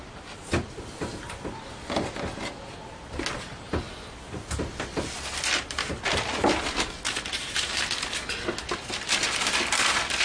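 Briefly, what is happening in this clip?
Parchment baking paper rustling and crinkling as it is handled and folded around baguette loaves on a metal baguette tray, with a few light knocks.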